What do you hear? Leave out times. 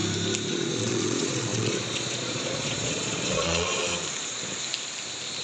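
Kawasaki Ninja RR two-stroke engine pulling away and fading as the bike rides off. A steady hiss of rain and wet road carries on under it.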